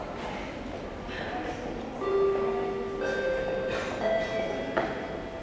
Siaogang, Kaohsiung - Kaohsiung International Airport
1 February 2012, 13:48